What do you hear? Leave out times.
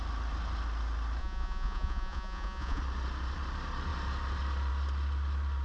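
Go-kart engine running steadily at racing speed on a track, heard from an onboard camera on the kart, with a strong deep rumble beneath it.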